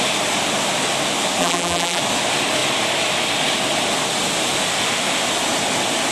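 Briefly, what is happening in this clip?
Rotary bottle-filling machine running as it fills bottles of amber liquid, heard as a steady noise with no rhythm.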